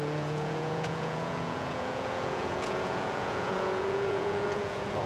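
Jeep Renegade 2.4's four-cylinder engine, heard inside the cabin, revving under acceleration at highway speed: its note climbs steadily, dips a little about one and a half seconds in, then climbs again, the revs shooting up.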